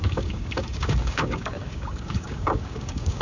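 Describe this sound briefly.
Scattered knocks and handling noises as a fishing line is worked over the side of a small bamboo-outrigger boat, over a steady low rumble.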